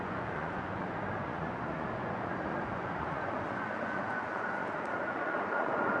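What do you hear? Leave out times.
Boeing 747-400 airliner's four jet engines on landing approach, gear down.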